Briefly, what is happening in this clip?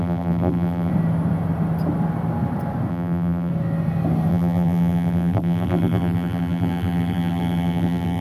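Heavy diesel engines of a SANY crawler excavator and a dump truck stuck in mud, running under load as the excavator bucket pushes the truck.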